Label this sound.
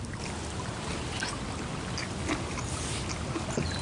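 nuts pouring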